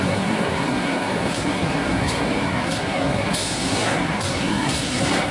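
Machinery of a gasification plant running with a steady hum and a faint high tone, broken by short hisses several times, the longest about three and a half seconds in and another near the end.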